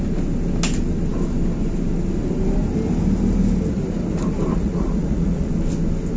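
Cabin noise aboard an IVECO Crossway LE bus: a steady low drone from its Iveco Cursor 9 diesel engine and the running gear, with three short sharp clicks, about half a second in, near the middle and near the end.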